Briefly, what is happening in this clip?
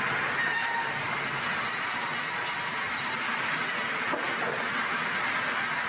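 Large vertical band saw running and cutting through a log: a steady hiss with no pauses.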